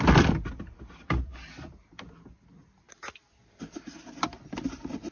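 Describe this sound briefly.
Clicks, knocks and rattles of plastic dashboard trim being handled as the glovebox of a Skoda Fabia III is taken out.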